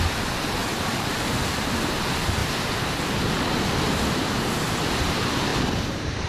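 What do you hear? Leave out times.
Steady rush of whitewater rapids heard from a small raft running through them, with a couple of brief low thumps of water against the boat.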